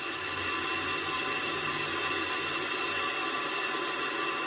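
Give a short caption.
Steady rushing noise with a fixed whine of several tones, recorded on board a Space Shuttle solid rocket booster as it falls after separation. It grows slowly louder.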